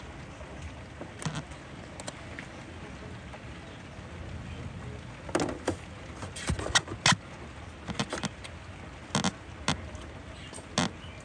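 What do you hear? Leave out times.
Handling noise from a phone being set up on a window sill.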